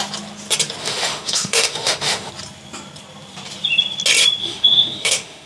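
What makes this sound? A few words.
spoon and pot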